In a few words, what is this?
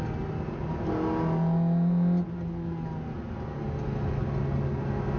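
car engine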